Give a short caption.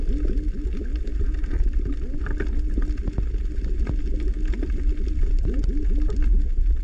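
Underwater sound heard through a diving camera's housing: a steady low rumble with many small bubbling, gurgling blips and an occasional click.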